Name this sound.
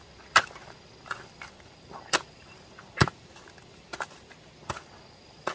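hoe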